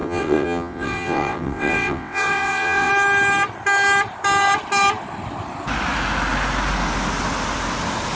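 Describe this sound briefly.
Lorry horns sounded by passing trucks, in a run of short clips.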